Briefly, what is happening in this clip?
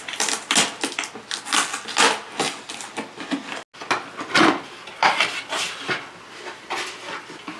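A cardboard box being opened and its hollow plastic track pieces lifted out. Irregular clicks and clatters of the plastic parts knocking together, with longer stretches of cardboard scraping and rustling.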